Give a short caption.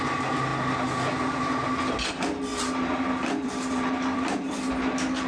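Workshop machinery running with a steady motor hum, broken by frequent irregular sharp metallic knocks and clatter from steel spoon blanks being handled and pressed in a die.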